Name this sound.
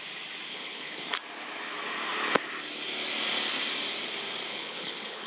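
ambient noise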